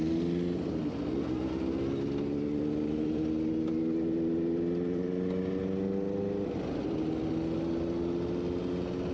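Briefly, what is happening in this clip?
Harley-Davidson Street Bob 114's Milwaukee-Eight 114 V-twin idling.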